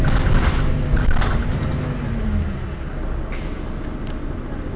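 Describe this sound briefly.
Mercedes-Benz Citaro city bus running with a steady diesel rumble.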